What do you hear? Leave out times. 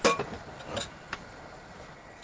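A few sharp metal knocks and clicks from a Ridge Monkey sandwich toaster pan being handled after a toastie is tipped out and the pan is set back on a gas hob.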